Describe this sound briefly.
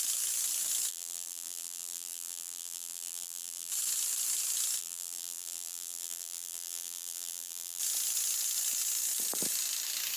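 LEGO Technic electric motors and gear trains whirring steadily with a high hiss.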